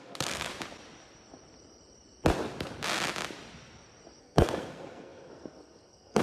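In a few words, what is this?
fireworks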